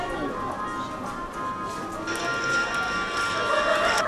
Český Krumlov, Tschechische Republik, Latrán